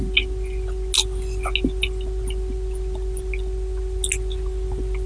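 A man chewing green beans, with small scattered mouth clicks and one sharper click about half a second in, over a steady high electrical hum.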